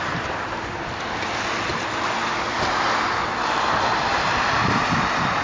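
Steady rushing outdoor ambience noise with a low rumble, swelling briefly about four and a half seconds in.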